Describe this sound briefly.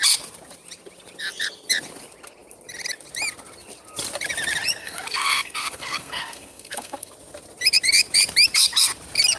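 A flock of rainbow lorikeets chattering and screeching at a seed feeder, in bursts of rapid scratchy calls mixed with wing flaps.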